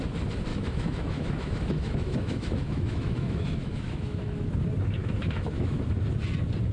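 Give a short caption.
PKP Ol49 steam locomotive running at speed, heard from its footplate: a loud, steady running din with a fast clatter of wheels over the rail joints.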